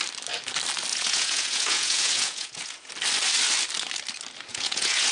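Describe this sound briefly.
Clear plastic wrapping crinkling and rustling as a carrying strap is unwrapped, with its metal chain and carabiners clinking now and then.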